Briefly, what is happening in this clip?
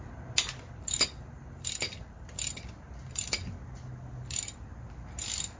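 Hand ratchet wrench clicking in short runs with pauses between them, as the bolts holding the two halves of a GM 8.25 front differential case are backed out.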